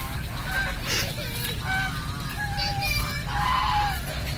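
Domestic fowl calling: a series of short pitched calls, the loudest about four seconds in.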